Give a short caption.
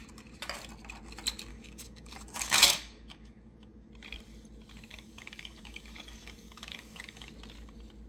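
Plastic fidget star being worked by hand, its nested star-shaped layers clicking, rattling and scraping against each other as they slide and collapse, in irregular bursts.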